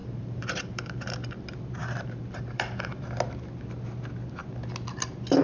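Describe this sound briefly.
Pliers squeezing and working a spring tension clamp off the rubber end of a washer drain bellow hose: scattered small metallic clicks and scrapes.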